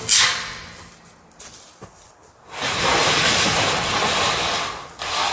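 A single sharp knock about half a second in that quickly dies away. After a quiet pause, a steady rushing noise starts about three seconds in and dips briefly near the end.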